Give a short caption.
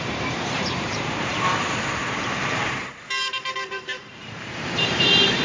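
Road traffic noise with car horns tooting several times.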